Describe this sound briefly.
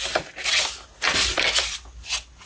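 Paper pages of a handmade junk journal being turned one after another, a series of short rustles and flaps as each sheet of mixed paper (thin crinkly sheets and stiffer card) is lifted and laid over.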